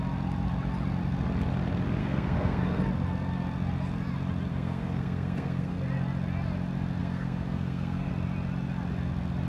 neoscenes: street party and generator